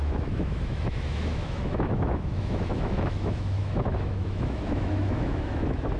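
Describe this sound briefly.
Fishing boat running fast through choppy sea: wind buffeting the microphone and water rushing and splashing along the hull, over the steady low drone of the outboard engine.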